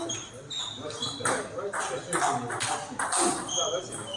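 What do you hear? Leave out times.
Table tennis ball clicking off bats and the table in rallies: runs of sharp ticks with pauses between points.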